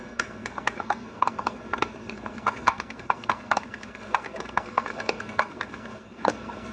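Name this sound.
stirring utensil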